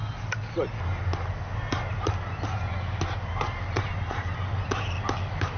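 Boxing gloves striking the partner's gloves in a drill: sharp slaps about two a second, over a steady low hum.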